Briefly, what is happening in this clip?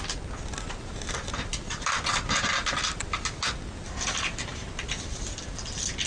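Plastic parts of a My Little Pony Friendship Express toy train being handled: scattered light clicks and rattles.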